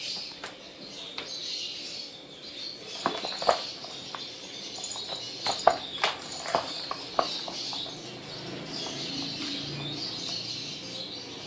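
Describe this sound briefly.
Scattered sharp clicks and knocks of a small light-up ball toy striking a plastic basket as a kitten bats it, over continuous high chirping.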